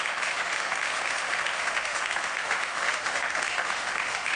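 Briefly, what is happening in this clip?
Audience applauding.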